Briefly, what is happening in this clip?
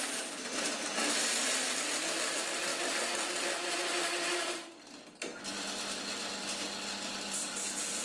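Bench pillar drill running at low speed with a 26 mm bi-metal hole saw cutting through 5 mm mild steel plate: a steady motor hum under a gritty metal-cutting noise.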